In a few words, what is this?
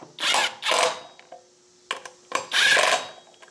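impact wrench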